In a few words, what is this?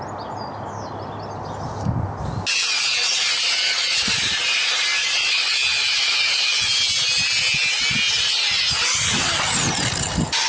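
angle grinder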